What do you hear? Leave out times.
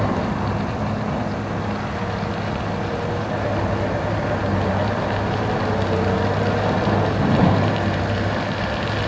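Mercedes-Benz SK 3544 dump truck's V8 diesel engine running as the truck drives along a dirt haul road, growing gradually louder as it approaches.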